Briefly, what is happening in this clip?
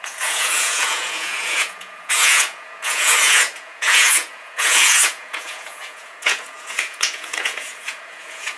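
Paper being sliced with freshly sharpened knives, a paper-cutting test of the edges.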